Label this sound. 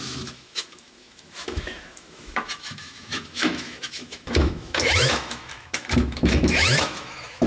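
wooden boards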